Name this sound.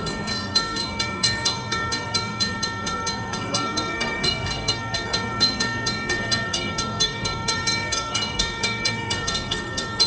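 bell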